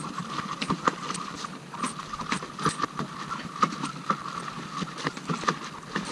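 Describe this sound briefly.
Ice being broken on a frozen lake: thrown pieces hit and skitter across the ice surface in a run of sharp knocks and clatters.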